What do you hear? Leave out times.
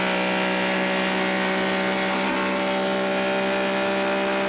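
Ferrari 275 GTB V12 engine driven hard.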